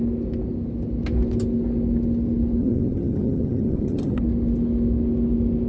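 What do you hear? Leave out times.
Jet airliner taxiing after landing, heard from inside the cabin: the engines' steady low rumble with two droning tones, and scattered light clicks and rattles.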